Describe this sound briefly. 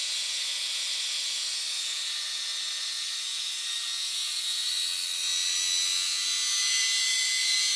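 Small vacuum-cleaner universal motor running with a steady high-pitched whine.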